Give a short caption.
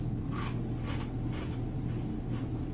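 Crunching bites into a Doritos tortilla chip.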